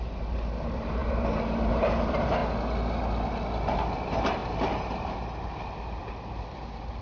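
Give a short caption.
A person chewing a mouthful of crunchy Boo Berry cereal with marshmallows.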